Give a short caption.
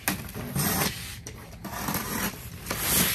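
Large cardboard box being opened and handled.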